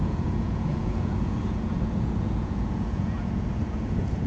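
Passenger boat's engine running with a steady, even drone.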